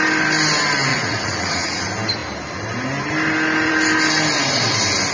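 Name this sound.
engine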